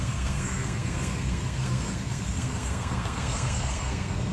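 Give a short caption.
Engine of a weight-shift ultralight trike running steadily on the ground.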